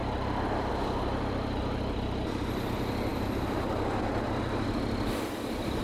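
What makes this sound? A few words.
motorcycle engine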